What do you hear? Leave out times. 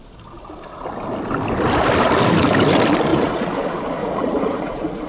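Small lake waves washing up onto a sand beach and drawing back. Two surges are heard.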